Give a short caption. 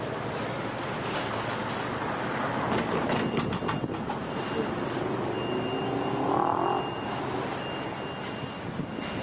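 London Overground Class 378 electric train running past on curved track: a steady rumble of wheels on rail.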